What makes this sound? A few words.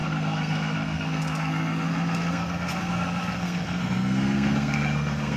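car engine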